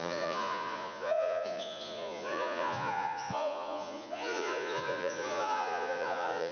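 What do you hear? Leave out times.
Live sound of an indoor futsal match: players shouting and calling to each other, with thuds of the ball being kicked and bouncing on the hall floor, all echoing in a large sports hall.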